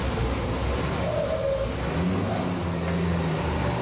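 Volkswagen 210 bus's turbo-diesel engine accelerating, its turbocharger whistling, the whistle made louder by a 'pente' insert fitted to the turbo. A high whistle rises about a second in over the steady engine noise.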